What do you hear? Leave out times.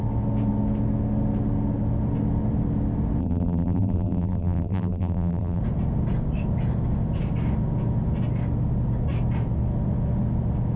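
City bus engine and running gear droning steadily as the bus travels, heard from inside the cabin.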